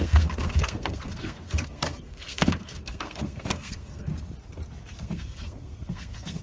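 Japanese sea bass flopping on a boat's deck: irregular thumps and slaps that grow sparser and quieter, over a low rumble. The sound cuts off just before the end.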